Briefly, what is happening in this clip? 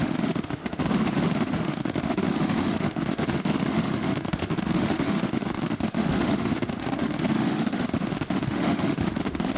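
Aerial fireworks shells and crackling stars bursting in a loud, continuous barrage, the booms and cracks running together with no pause.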